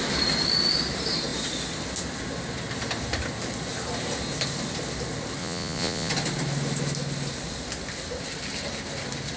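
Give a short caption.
Handling of a skewered roast pork belly on a wooden chopping board.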